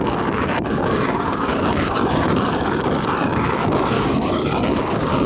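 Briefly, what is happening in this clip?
Steady wind buffeting the microphone, a continuous rushing noise with a gently rising and falling level.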